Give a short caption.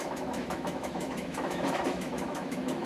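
A rail vehicle running along the track, heard from the cab.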